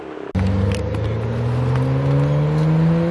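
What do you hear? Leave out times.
Performance cars accelerating away one after another. First a Porsche 911 GT3 RS's flat-six climbs in pitch as it pulls away and rushes past.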